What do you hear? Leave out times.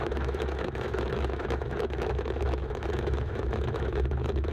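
Hail drumming densely and without let-up on a car's roof and windshield, heard from inside the moving car over steady engine and tyre noise.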